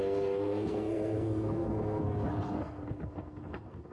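Ford F-150 Raptor's engine revving high and steady as the truck slides on dirt, then easing off about two and a half seconds in, leaving a rougher, quieter rumble.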